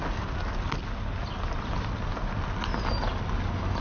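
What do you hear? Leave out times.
Outdoor ambience.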